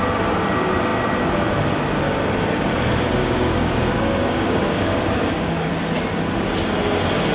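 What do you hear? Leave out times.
Forklift engine running while loading large plates onto a trailer, its pitch shifting as it works.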